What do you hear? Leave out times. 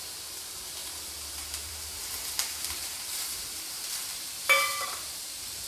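Mixed vegetables and freshly added peas sizzling in hot oil in a kadhai, with a spatula scraping and knocking against the pan as they are stir-fried.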